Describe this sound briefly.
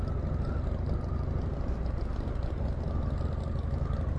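Motorcycle engine running steadily while riding at low speed, with road and wind noise.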